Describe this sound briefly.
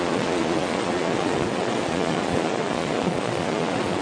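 Atlantic Ocean surf breaking offshore and washing up the beach in a continuous rush.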